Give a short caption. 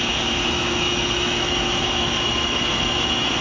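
Cincinnati universal OD cylindrical grinder running under power: a steady machine hum with a constant high whine.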